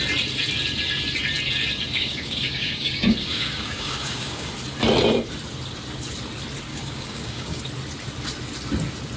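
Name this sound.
wok frying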